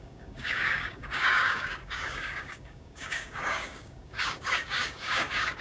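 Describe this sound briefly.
Paper being slid and rubbed flat by hand on a cutting mat.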